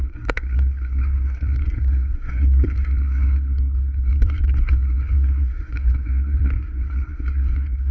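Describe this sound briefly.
Mountain bike riding over a leaf-covered dirt trail, heard through a GoPro microphone: a heavy, steady rumble of wind buffeting and frame vibration, with tyre crunch on leaves and occasional sharp knocks as the bike hits bumps.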